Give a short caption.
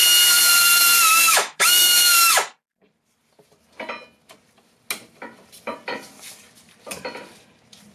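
A cordless power tool's motor whining as it spins out the 12 mm bolts holding the brake line to the front strut.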